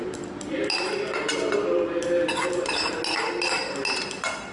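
Metal spoon clinking against a metal cake tin while ladling syrup over the cake: a quick, irregular series of light clinks, many leaving a short high ring.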